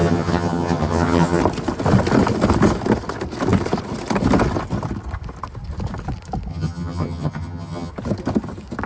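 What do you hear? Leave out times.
Live quail fluttering and scrabbling in a bird box as they are grabbed by hand, an irregular clatter and rustle of wings and feet against the box.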